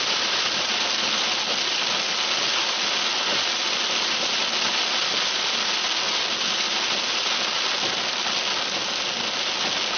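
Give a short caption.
Torrential rain pelting a car's roof and windshield, heard from inside the cabin as a steady, dense hiss.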